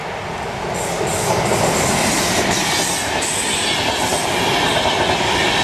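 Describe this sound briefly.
Sr2 electric locomotive sounds one short whistle blast as it approaches.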